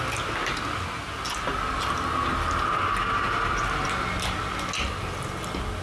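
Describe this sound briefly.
Close-up eating sounds of someone chewing fried fish: wet mouth noises and scattered sharp clicks and smacks.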